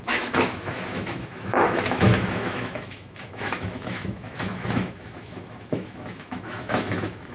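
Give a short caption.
Cardboard shipping box being slit open with a small blade: intermittent scraping and rustling of cardboard and packing tape.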